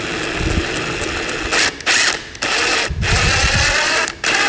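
Cordless impact wrench with a large socket running on the springer fork's stem nut (the king nut) to spin it off. It runs steadily for almost two seconds, gives two short louder bursts around two seconds in, then runs in three more spurts, with the trigger let off briefly between them.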